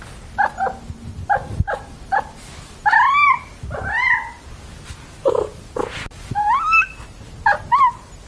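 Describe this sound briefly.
Kittens mewing over and over in short, high calls that rise and fall, in quick runs of several calls.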